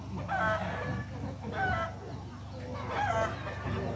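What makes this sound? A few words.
animal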